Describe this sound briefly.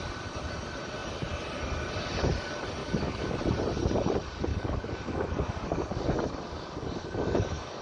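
Steady high whine of jet turbines at idle over a rushing noise bed.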